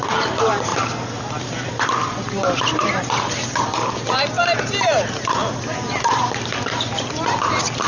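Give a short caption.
Pickleball paddles hitting plastic balls: sharp hollow pops in irregular succession from several courts at once, over a background of people's voices.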